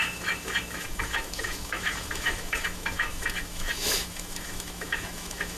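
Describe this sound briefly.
Small metal clicks and ticks as a lug nut is spun by hand onto a wheel stud to hold a new brake rotor in place on the hub.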